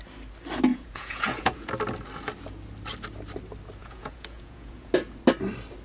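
Wet squelching, smacking and clicking of a raw whole chicken being cleaned by hand in a plastic basin, a hand working inside the body cavity. The sharp wet smacks come irregularly, the loudest about five and a half seconds in.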